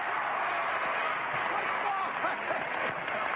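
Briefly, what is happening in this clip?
Studio audience laughing, cheering and clapping.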